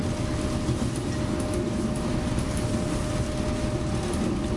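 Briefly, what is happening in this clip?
SeaBus passenger ferry under way, its engines and drive running steadily: a continuous low rumble with a constant whine above it.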